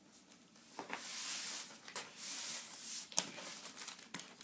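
Scissors scraping and cutting along the packing tape on a cardboard box, with stretches of rustling hiss and a few sharp clicks.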